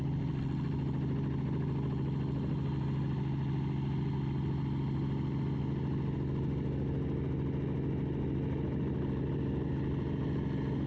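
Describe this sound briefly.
Helicopter engine and rotor droning steadily overhead, as heard from a payload slung on a line beneath it, with a deep steady hum.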